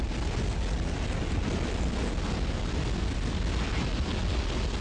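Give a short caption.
Locomotive horn sounding a chord of several notes.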